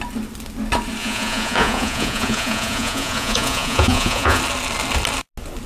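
A vibibi (rice pancake) sizzling in a non-stick frying pan, with sharp knocks of a spatula against the pan as the pancake is turned and handled; the loudest knock comes about one and a half seconds in, and several lighter ones follow. The sound cuts out for an instant near the end.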